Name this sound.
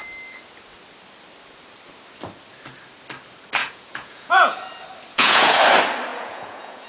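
shotgun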